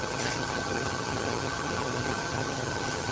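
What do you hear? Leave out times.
Steady hum of a solar boat's electric drive under way, a stack of even tones over a wash of water and wind noise.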